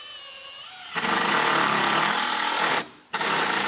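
Cordless impact driver driving a fastener into a wooden siding board: a faint motor whine, then about two seconds of rapid hammering under load, a short stop, and another burst of about a second.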